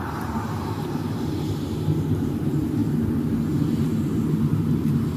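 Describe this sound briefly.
PESA Twist low-floor tram running along its tracks toward the listener.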